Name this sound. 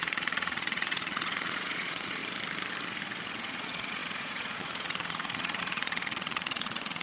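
boat engine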